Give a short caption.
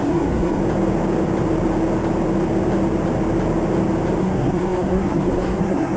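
City bus stationary with its engine idling, heard from inside the cabin: a steady hum and drone with no change in pitch.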